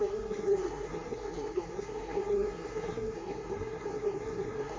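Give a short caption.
Bangkok BTS Skytrain car running along the elevated line, heard from inside the car: a steady electric hum over the rumble of wheels on track.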